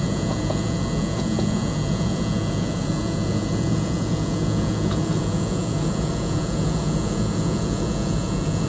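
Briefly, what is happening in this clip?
Small DC-motor liquid-circulation pump and ultrasonic cleaning tanks running together: a steady mechanical hum with a hiss.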